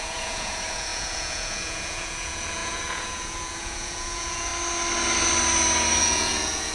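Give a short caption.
Radio-controlled model helicopter flying: a steady multi-tone whine from its motor and rotor.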